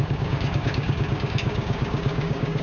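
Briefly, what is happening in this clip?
Ursus C45 tractor's single-cylinder two-stroke hot-bulb engine running at a low speed, with a fast, even beat of firing pulses.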